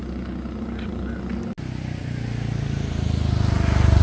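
A vehicle engine running steadily, with a brief cut in the sound partway through, then a deeper rumble growing louder toward the end.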